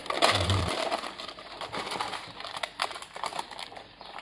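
Baking parchment paper rustling and crinkling as it is peeled off a baked sponge cake sheet, louder in the first second and then fainter.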